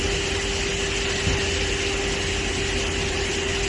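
Steady mechanical hum over an even hiss of background noise, like machinery or ventilation running. One soft knock comes about one and a half seconds in.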